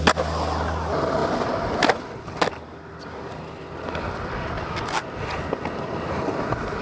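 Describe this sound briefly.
Skateboard wheels rolling steadily over smooth concrete bowls, broken by several sharp clacks of the board striking the concrete.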